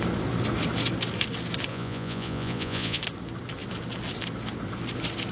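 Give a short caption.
A hamster chewing peanut pieces close to the microphone: irregular small crunches and crackling clicks, coming in clusters.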